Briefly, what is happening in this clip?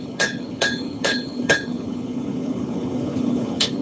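Hand hammer striking a red-hot laminated steel billet on an anvil.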